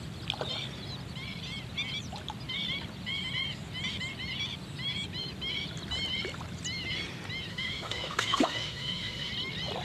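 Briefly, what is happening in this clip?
Birds chirping over and over in short, high calls, over a low steady rumble of wind.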